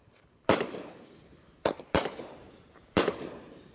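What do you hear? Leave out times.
A 200-gram Snake Eyes firework cake firing its shots.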